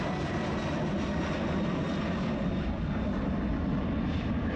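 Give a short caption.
Jet airliner engines running at high power: a loud, steady roar with a thin high whine that slowly falls in pitch.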